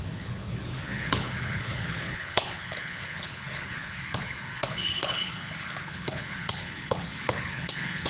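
A tender coconut being hacked open with a large chopping knife: about a dozen sharp chops at irregular intervals, starting about a second in, the loudest about two and a half seconds in.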